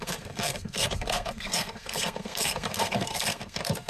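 A hand ratchet clicking in a steady run of short strokes, about three clicks a second, as it drives the 10 mm screw into the plastic air-filter housing.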